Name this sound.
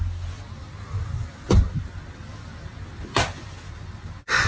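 hand slap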